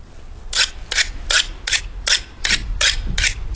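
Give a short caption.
Two steel kitchen knives being honed against each other.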